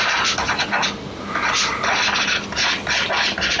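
Stylus scratching on a drawing tablet in short, irregular strokes as words are handwritten, with a brief lull a little after a second in.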